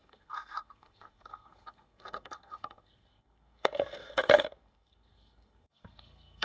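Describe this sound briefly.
Metal hand tools and scooter parts clinking and knocking.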